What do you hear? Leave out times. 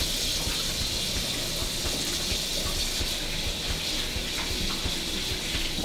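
Kitchen faucet running into a stainless-steel sink while hands are washed after handling raw chicken.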